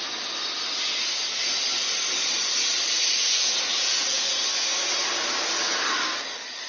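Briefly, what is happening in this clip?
N700S Shinkansen train pulling out of the station and picking up speed past the platform: a steady rush of wheels and air with a faint rising electric whine.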